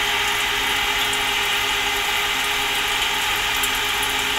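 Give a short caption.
Twin-fan aquarium cooling fan running steadily, a hum with several held tones over a hiss, a running noise the owner calls extremely loud. Water bubbles and trickles from the tank's filter and air lines underneath.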